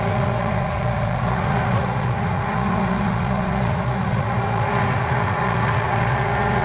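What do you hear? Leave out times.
A Toyota racing car's engine running hard at high revs, heard loud inside the stripped-out cabin as a steady drone.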